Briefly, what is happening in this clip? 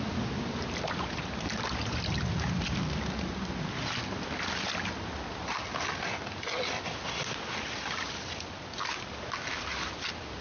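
Creek gravel being scraped out of the bank and dropped into a plastic gold pan.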